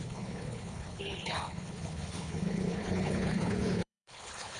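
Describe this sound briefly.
Chicken pieces frying in an iron wok over a wood fire: a steady sizzle.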